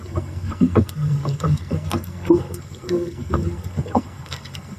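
Scattered small clicks and knocks of a freshly caught giant river prawn and fishing line being handled in a small wooden boat, with one sharp knock about two and a half seconds in.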